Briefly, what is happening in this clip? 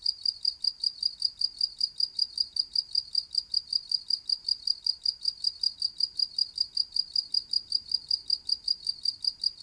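Cricket chirping steadily.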